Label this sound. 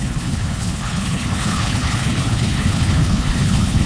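ocean waves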